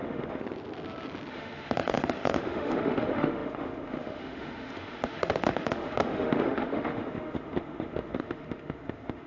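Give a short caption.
Fireworks display: many sharp bangs and pops in quick succession over a continuous rumble.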